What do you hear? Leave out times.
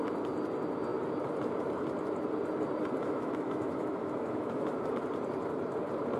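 Long train of loaded O gauge three-rail model coal hoppers rolling steadily past on the track, a continuous rolling rumble of many wheels on rail that eases off a little over the span.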